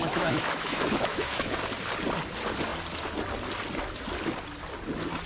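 Water splashing and sloshing continuously, with wind rumbling on the microphone.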